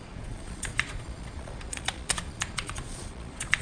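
Typing on a computer keyboard: irregular keystrokes, about three or four a second.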